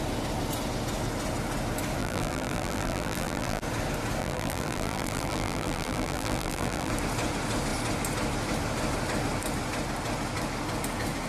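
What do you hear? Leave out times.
Class 47 diesel locomotive's Sulzer twin-bank V12 engine idling steadily while the locomotive stands at the platform.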